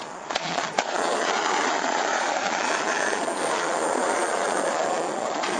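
Skateboard wheels rolling steadily over hard pavement, with a couple of sharp clacks of the board about half a second in.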